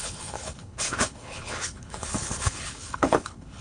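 A few light clicks and knocks from model train cars and parts being handled and set down, over low room hiss.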